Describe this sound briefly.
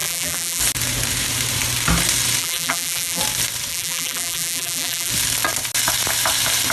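Diced vegetables and ham sizzling in a hot nonstick frying pan. A wooden spatula stirs them with frequent small clicks and scrapes against the pan.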